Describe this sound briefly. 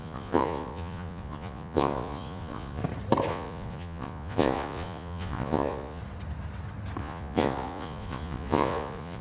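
Tennis ball struck back and forth by racquets in a long baseline rally.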